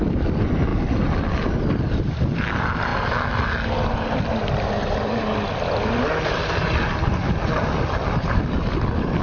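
Heavy wind noise on the microphone, with a radio-controlled speedboat's electric 590 motor and hull spray heard faintly in the distance, most plainly from about two and a half to six and a half seconds in.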